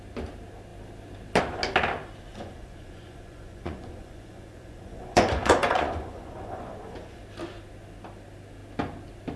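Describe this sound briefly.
Table football play: irregular knocks and clacks of the ball striking the plastic men and the table walls, and of the rods being worked, with a few louder hits among many faint ones. A low steady hum runs underneath.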